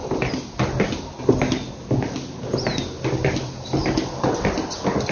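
Footsteps on a hardwood floor, faint knocks at a steady walking pace.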